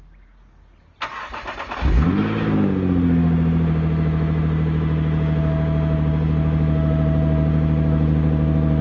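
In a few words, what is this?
car engine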